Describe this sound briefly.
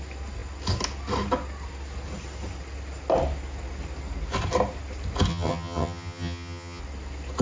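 Kitchen knife dicing a red bell pepper on a wooden cutting board: irregular knocks of the blade on the board.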